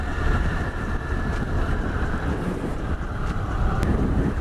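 Steady wind rush and rumble on the camera microphone of a moving scooter, mixed with the scooter's engine and road noise. A short click about four seconds in.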